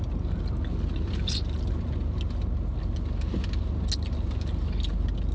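Steady low rumble of a running car heard from inside its cabin, with a few short clicks scattered through.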